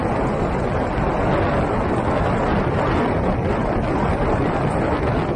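Steady rushing noise of a vehicle driving along a wet dirt road: tyre and road rumble mixed with wind buffeting the microphone, with no distinct engine note.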